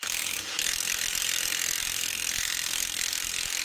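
Milwaukee 2864-20 M18 Fuel 3/4-inch high-torque impact wrench hammering on a tight Duramax 3.0 diesel head bolt. It starts just after the beginning and runs nearly four seconds without letting up: the bolt took a little bit of extra effort to break loose.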